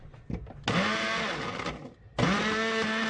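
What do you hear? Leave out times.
Small electric spice grinder with a clear dome lid grinding dried jalapeño peppers into powder. It runs in two pulses.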